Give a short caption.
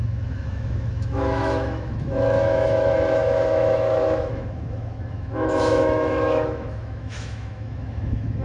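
Diesel locomotive air horn sounding a series of long and short chord blasts, the later ones weaker, over the steady rumble and rolling noise of a passing double-stack intermodal freight train.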